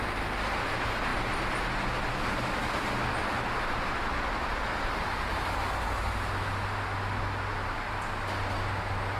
Washington DC, K ST NW - Tunnel
USA, Virginia, Washington DC, Cars, Truck, Tunnel, Road traffic, Binaural